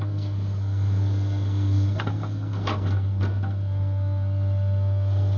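JCB JS 235 HD tracked excavator's diesel engine running steadily under working load, heard from inside the cab, with a steady whine over it. A few sharp knocks come between about two and three and a half seconds in.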